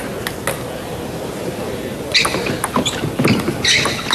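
Table tennis ball being hit and bouncing in a rally: a few sharp, short clicks in the second half over the low hum of a sports hall.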